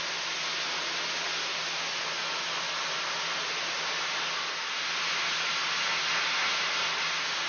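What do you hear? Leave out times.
Media blaster running: a steady, loud hiss of compressed air and fine glass-and-soft blasting media streaming from a hand-held nozzle onto steel car body panels, stripping the paint to bare metal, with a low steady hum underneath.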